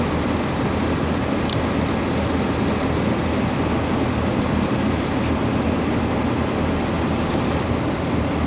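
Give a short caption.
Emergency vehicle engine idling with a steady low rumble.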